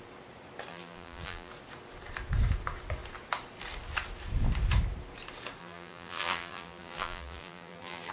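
Handling noise from a Neewer fabric softbox being worked onto a small LED light: scattered rustles and light clicks, with two dull thumps about two and a half and four and a half seconds in.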